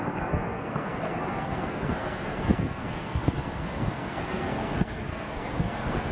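Wind buffeting the microphone outdoors: a steady low rumble, with a few brief thumps.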